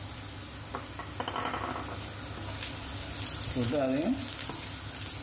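Food sizzling in hot oil in a pan as it is stirred, a steady frying hiss with scattered light clicks.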